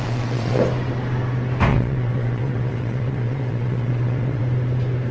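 Inside a Meitetsu 100 series railcar standing with its traction motors silent: a steady low hum from the car's equipment, with two faint knocks about one and two seconds in.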